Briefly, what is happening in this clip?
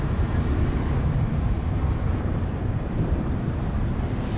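Heavy city road traffic: cars, taxis and buses running steadily on a multi-lane avenue, a loud continuous wash of engine and tyre noise with a strong low drone.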